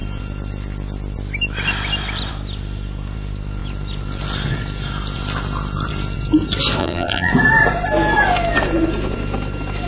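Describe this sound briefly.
Chickens clucking in the background.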